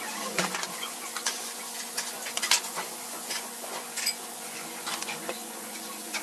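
Sped-up kitchen handling: scattered light clicks and taps as a sponge cake on a paper plate is handled and moistened from a squeeze bottle, over a steady hum.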